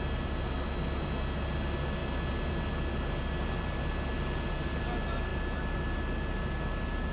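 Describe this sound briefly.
Tour helicopter running steadily, heard on board: a loud, even drone of rotor and turbine with a few faint steady whines above it.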